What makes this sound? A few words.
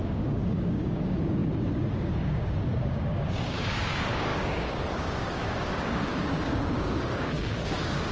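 wind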